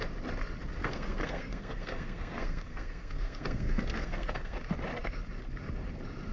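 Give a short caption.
Upland Vanguard hardtail mountain bike riding over rocky, gravelly trail: continuous crunching and clattering of tyres on rock, with the rigid frame and chain rattling over the bumps and wind buffeting the microphone.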